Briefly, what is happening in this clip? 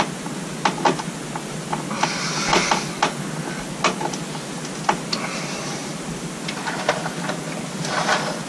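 Irregular small clicks, taps and knocks with some rustling: hands working on electrical wiring and fittings at a wall.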